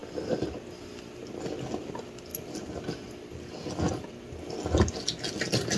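Lemon half being twisted and pressed on a ribbed citrus reamer: faint, irregular wet squishing and squelching of the pulp, louder about four and a half seconds in.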